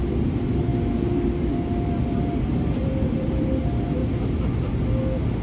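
Steady roar of a jet airliner's cabin noise in flight, with a few faint held tones above it.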